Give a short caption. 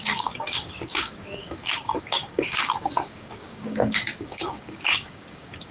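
Close-miked mouth sounds of a man eating with his hands: chewing, and wet smacks and clicks as he licks curry off his fingers, coming irregularly, in clusters with short pauses between.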